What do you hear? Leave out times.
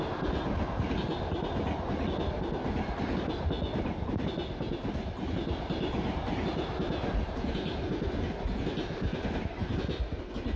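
An EP2K electric passenger locomotive and its train of passenger coaches passing without stopping.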